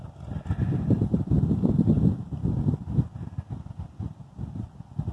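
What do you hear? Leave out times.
Dune buggy engine running with a low, uneven puttering, heard from a distance.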